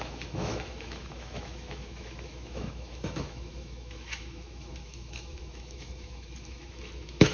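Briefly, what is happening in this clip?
Hands squeezing and crumbling soft, dried reformed chalk blocks: a gritty, powdery rustle broken by irregular crisp crunches and cracks as pieces break apart.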